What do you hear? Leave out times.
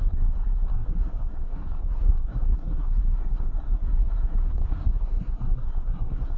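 Loud, steady rumble of a vehicle driving along a road, heard from inside the cabin, with the deep low rumble of road and engine noise dominant throughout.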